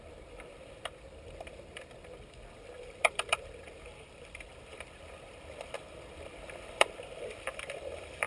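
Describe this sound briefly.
Underwater hockey heard underwater.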